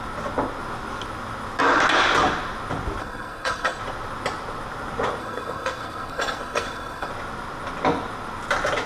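Scattered light metallic clicks and knocks as a stubborn screw without a point is worked into a range hood's sheet-metal wiring cover, the loudest a pair of clanks about one and a half seconds in.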